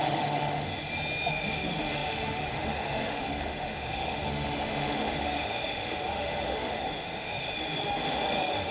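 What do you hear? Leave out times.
Underwater ambience picked up through a camera housing: a steady watery hiss and hum with drifting tones. Three short hissy surges come from scuba regulator breathing.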